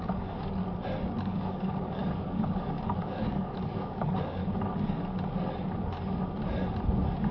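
Knobby mountain-bike tyre rolling fast on asphalt: a steady hum over a rushing noise, with a few faint ticks.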